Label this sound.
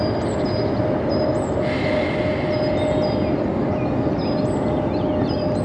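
electric train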